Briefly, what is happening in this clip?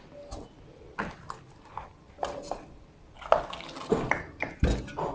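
Raw buffalo trotters being set one after another into a large aluminium cooking pot: faint wet handling sounds and soft knocks of the feet against the pot's metal.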